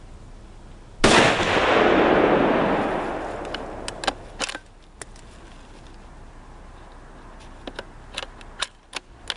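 A single shot from a Savage Axis bolt-action rifle in 7.62x39, its report rolling on as an echo that fades over about two seconds. Then come two groups of short metallic clicks as the bolt is worked.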